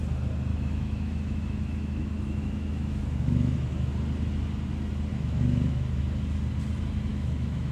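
A steady low engine hum, swelling briefly about three and a half seconds in and again about five and a half seconds in.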